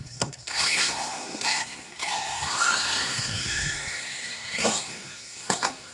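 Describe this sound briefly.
DHK Zombie 8E 4WD brushless RC truggy driving on concrete: its electric motor whines, rising and falling in pitch as it speeds up and slows.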